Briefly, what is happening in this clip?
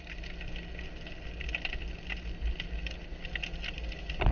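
Underwater sound of a spearfisher at work.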